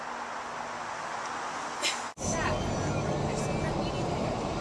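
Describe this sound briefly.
Steady outdoor hiss of distant traffic.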